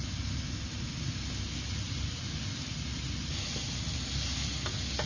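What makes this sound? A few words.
frying food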